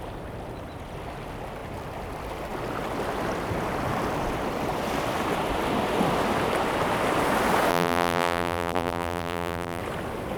Small fishing port, Birdsong, Sound of the waves
Zoom H2n MS +XY
Taitung County, Taiwan, 8 September